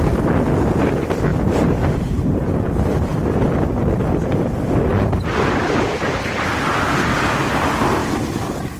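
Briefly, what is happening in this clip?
Wind rushing and buffeting over a phone's microphone during a fast snowboard descent, mixed with the board's edges scraping over packed snow.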